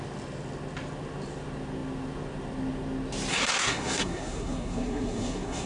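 Sheets of printed paper handled and flipped, with one brief loud rustle about three and a half seconds in and a few fainter rustles, over a steady low room hum.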